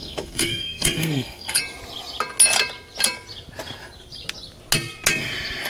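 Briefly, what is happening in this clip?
Hand ratchet wrench clicking in short irregular runs as lug nuts are run down to draw a tight-fitting wheel spacer onto a tractor's wheel hub, with sharp metallic clinks of socket and tools in between.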